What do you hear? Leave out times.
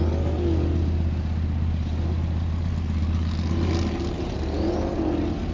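A Formula Offroad buggy's engine revving up and down again and again under load as the car climbs a steep dirt slope, over a steady low drone.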